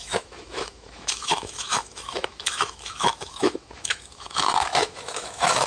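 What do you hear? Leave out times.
Shaved ice being bitten and chewed.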